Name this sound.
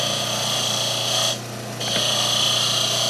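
hacksaw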